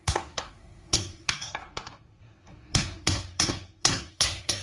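Hammer blows on a tractor alternator's housing, knocking the case halves apart: about a dozen sharp knocks in two quick runs, with a pause about two seconds in.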